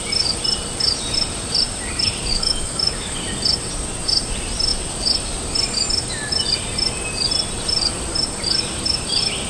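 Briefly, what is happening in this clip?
Forest insects: a steady high-pitched drone with a quick, regular chirping over it, and fainter irregular high sounds in between.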